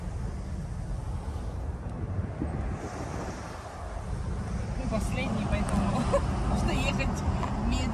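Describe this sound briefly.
Car road and engine rumble heard from inside the cabin while driving through a road tunnel.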